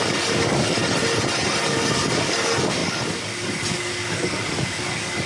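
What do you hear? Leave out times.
Crankshaft grinding machine running, its abrasive wheel grinding a steel journal of a Nissan six-cylinder crankshaft.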